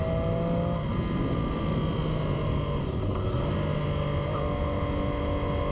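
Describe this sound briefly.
Triumph Street Triple 765 RS's 765 cc inline three-cylinder engine through a Yoshimura Alpha T exhaust, accelerating hard up through the gears.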